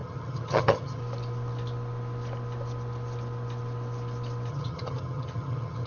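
Parts of an Autolite 1100 carburetor being handled during teardown: a pair of sharp metal clicks a little under a second in, then scattered faint ticks. A steady low hum runs underneath.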